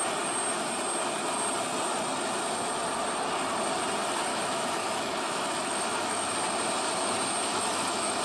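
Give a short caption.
Jet engine running steadily.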